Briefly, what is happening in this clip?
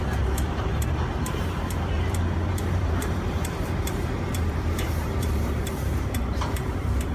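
Magna Wave PEMF machine pulsing through its loop coil.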